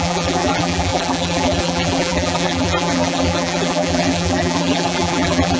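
1971 Boldrini Ribo 18 flanging machine running with no workpiece: its drive motors and rolls make a steady hum with a constant whine.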